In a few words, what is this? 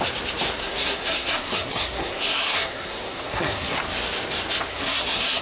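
paintbrush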